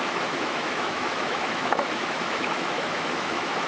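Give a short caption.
Shallow rocky mountain stream rushing and splashing over stones in small cascades, a steady, even rush, with now and then a light knock.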